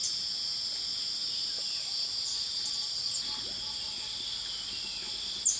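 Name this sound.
insects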